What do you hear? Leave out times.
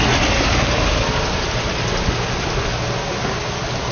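Jeep Cherokee driving slowly along a dirt trail, its engine a steady low hum under a wash of noise.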